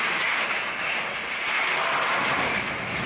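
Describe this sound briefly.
Container freight train rolling past at close range: a steady rush of wheels on rail, with repeated clicks as the wagons' wheelsets run over rail joints.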